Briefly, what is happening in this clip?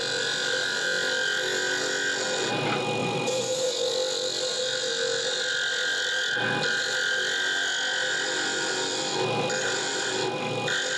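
Wood lathe spinning a hollow closed-end pen blank while a hand-held turning tool cuts it. The cut sets up a loud ringing as the hollow wooden body resonates. The ringing breaks off and comes back several times as the tool leaves and re-enters the wood.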